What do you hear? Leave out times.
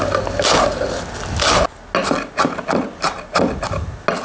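Kitchen knife chopping fresh parsley on a wooden cutting board: a run of sharp knocks that speeds up into rapid chopping.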